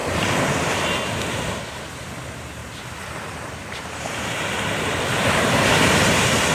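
Waves breaking on a sandy beach, the surf swelling louder toward the end, with wind gusting on the microphone.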